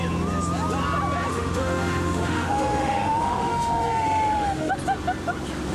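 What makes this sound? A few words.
boat engine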